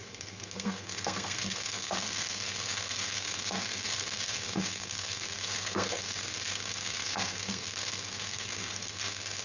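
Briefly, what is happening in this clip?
Fried rice sizzling in a non-stick pan as it is stir-fried with a wooden spatula. About ten soft, irregular knocks of the spatula against the pan sound over the sizzle.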